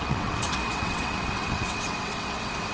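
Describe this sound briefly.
Rear-loader refuse truck's diesel engine running at a standstill with a steady high whine and a few sharp knocks. After a brief dip, a heavy truck engine pulls away, its pitch rising as it revs through the gears and getting louder as it comes closer.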